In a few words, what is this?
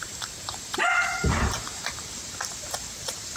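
dog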